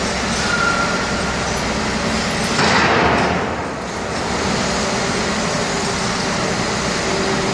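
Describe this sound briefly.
Heavy construction machinery running steadily at an excavation site.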